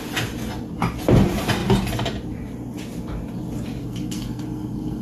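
Metal cookware and utensils clattering at the stove: a few sharp knocks, the loudest about a second in with a short ring, as the wok and tray are handled. After that, only a faint steady hum.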